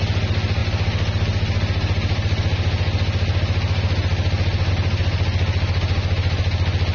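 Sawmill band saw running steadily while a rosewood board is fed through it, a low machine hum under a constant high hiss from the blade cutting.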